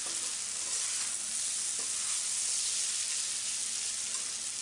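Potato and dill-leaf bhaji frying in oil in a kadai over a high gas flame, with a steady sizzle. A spatula stirring through it adds a few light scrapes.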